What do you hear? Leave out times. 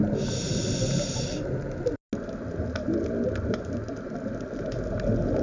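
Underwater scuba-dive sound heard through a camera housing: a continuous low, muffled rumbling churn of water and the diver's exhaled bubbles.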